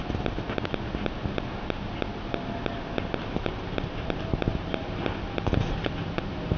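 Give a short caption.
Metal spatula clicking and scraping against an aluminium kadai as a thick cashew, poppy-seed and tomato paste is stirred while it fries on low flame.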